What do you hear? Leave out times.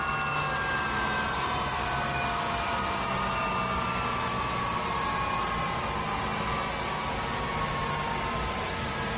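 General Electric CF6 turbofan on an Airbus A330-300 spooling down after shutdown: several whining tones fall slowly and steadily in pitch over a steady rushing noise.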